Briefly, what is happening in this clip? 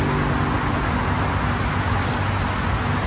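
Steady road-traffic noise.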